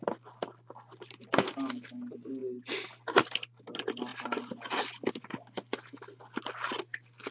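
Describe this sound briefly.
Plastic shrink-wrap is ripped off a cardboard box of trading-card packs, with crackling, crinkling tears in quick bursts. The foil packs inside rustle as they are pulled out and handled.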